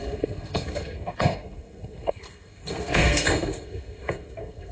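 Scattered knocks and clatters of objects being handled, with a sharp knock about one and a half seconds in and a louder, longer rattle about three seconds in.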